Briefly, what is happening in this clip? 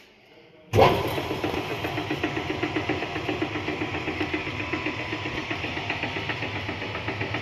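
A few clicks and knocks.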